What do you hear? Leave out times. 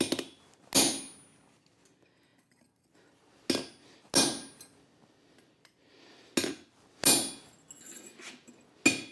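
Hand hammer striking a chisel held on a steel bar on an anvil, eight ringing metal blows falling roughly in pairs, cutting through the bar.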